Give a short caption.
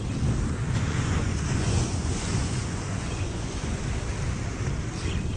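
Ocean surf breaking and washing over jetty rocks, mixed with heavy wind buffeting on the microphone.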